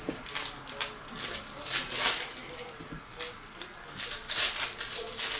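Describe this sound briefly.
Trading cards being handled.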